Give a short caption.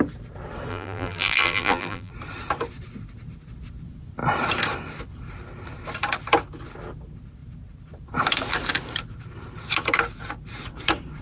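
Hand work on a car's coolant hose and its clamp: irregular rubbing, scraping and clicking, in short spells with quiet gaps between.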